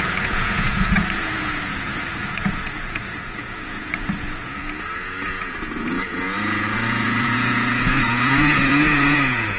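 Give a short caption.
Yamaha Blaster's two-stroke single-cylinder engine under way.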